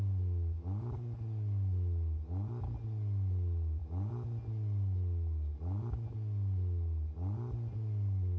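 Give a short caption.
Audi S1's turbocharged 2.0-litre four-cylinder engine revving through a Cobra Sport resonated stainless steel cat-back exhaust.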